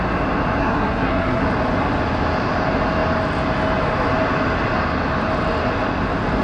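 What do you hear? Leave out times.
Airbus A380-861's four Engine Alliance GP7200 turbofans running at taxi power: a steady rushing hum with held whining tones.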